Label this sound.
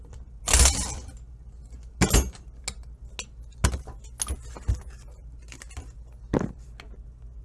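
impact wrench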